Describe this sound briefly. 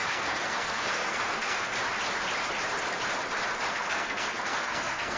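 A crowd applauding.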